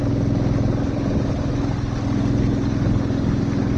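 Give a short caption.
Wooden river longboat under way: its motor running at a steady pace, with water rushing along the hull.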